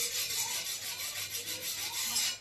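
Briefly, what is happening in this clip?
Hand file scraping along a machete's steel edge in rapid, continuous rasping strokes as the blade is sharpened, stopping a few times for a moment.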